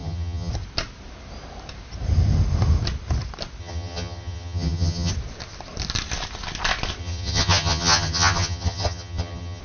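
Foil wrapper of a baseball card pack crinkling and tearing open, loudest in the second half, after a few light clicks of trading cards being handled.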